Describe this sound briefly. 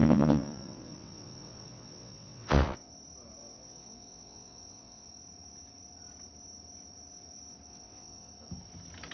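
Aerial fireworks exploding.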